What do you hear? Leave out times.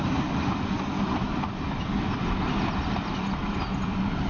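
Steam-hauled passenger train passing.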